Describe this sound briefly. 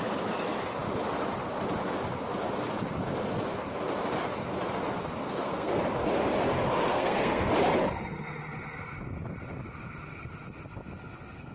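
An Indonesian KAI passenger train, a diesel locomotive hauling coaches, approaching and passing close by on a steel girder railway bridge, its wheels rumbling and clacking over the rails.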